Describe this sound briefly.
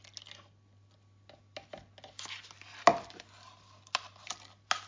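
A metal spoon scraping mashed banana out of a small plastic pot into a plastic measuring jug of milk, in a run of short scrapes and clicks.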